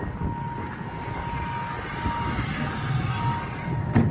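Wind buffeting the microphone over a steady machine hum, with a sharp click about four seconds in as the latch on a planter row unit's seed hopper lid is worked.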